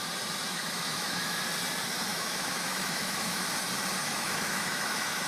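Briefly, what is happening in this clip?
Eurocopter EC135 T2+ helicopter running on the ground, its twin turbine engines giving a steady whine over a broad rushing noise.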